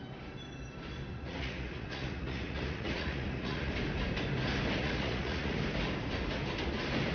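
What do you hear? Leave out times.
R142 subway train passing through an elevated station.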